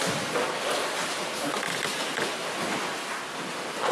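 A few short, sharp creaks and knocks close together about two seconds in, from two people's feet and bodies shifting on the floor during a grappling demonstration, over faint room noise.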